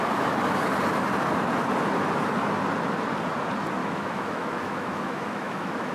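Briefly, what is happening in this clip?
Steady road traffic noise, a rush of passing cars that swells and fades slowly a few times.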